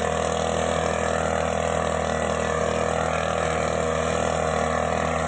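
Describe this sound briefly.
Small two-stroke engine of a backpack power mist blower running steadily while it blows granular fertilizer out through its tube.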